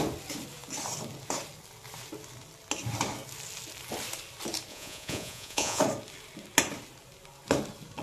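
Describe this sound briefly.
A spatula stirring and scraping a thick vegetable mash in a metal kadai, with irregular knocks of the spatula against the pan and a light sizzle of frying underneath.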